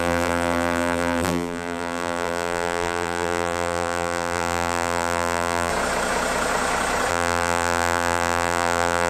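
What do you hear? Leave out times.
Diesel engine of an M931A2 military 6x6 truck tractor, a Cummins 6CTA8.3 turbo-diesel, idling steadily.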